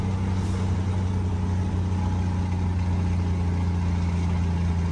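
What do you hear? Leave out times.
Scania 124's straight-piped diesel straight-six running steadily under load at road speed, heard from inside the cab.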